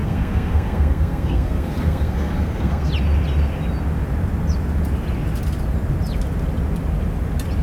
Rue Vincent Scotto, Nantes, France - Noisy afternoon in Nantes Nord
Multi-layered noise: birds, dogs, tramway, heavy (distant) construction work, neighbour machine, passing plane
Plusieurs couches de bruit: oiseaux, chiens, tramway, bruit de travaux (puissant mais lointain), bruit de machine du voisinage, passage d’un avion